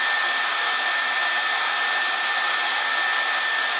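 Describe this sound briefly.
Handheld hair dryer running steadily: a constant rush of air with a steady high whine through it.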